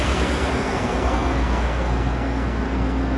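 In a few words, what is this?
traffic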